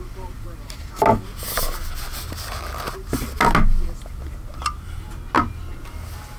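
Hands handling a cardboard trading-card box and its cards: three sharp knocks as box and cards are set down or tapped on the table, the middle one a quick double, with light rubbing and shuffling in between.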